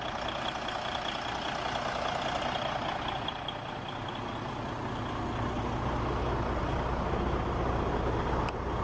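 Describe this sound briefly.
Freightliner Cascadia's Detroit diesel engine idling steadily.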